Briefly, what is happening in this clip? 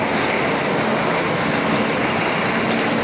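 Steady city street ambience of traffic passing below, an even wash of noise with no single event standing out.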